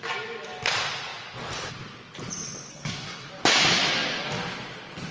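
Sharp smack of a plastic wiffle ball impact, echoing through a large gymnasium, with a lighter knock about a second in.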